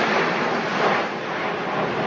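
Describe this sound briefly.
Military jet fighters flying overhead: a steady wash of jet engine noise, mixed with wind on the microphone.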